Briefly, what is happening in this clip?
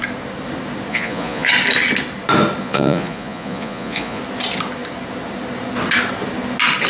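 Eggs cracked into a glass bowl of leftover spaghetti: scattered sharp taps and clicks of shell and fingers on the glass.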